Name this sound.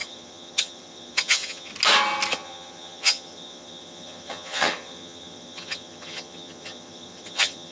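pistol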